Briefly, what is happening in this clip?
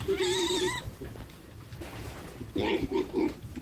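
Piglets squealing in a pen.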